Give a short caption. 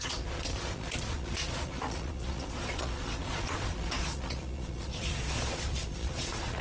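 Hands slapping and patting aftershave onto a freshly shaved face and neck.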